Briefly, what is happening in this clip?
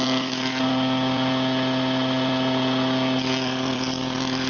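Pallet-wood boards knocking and clattering as they are picked out of a pile.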